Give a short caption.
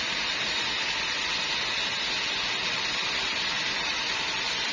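Band sawmill running steadily, its blade sawing through a teak log, with an even, unbroken machine noise.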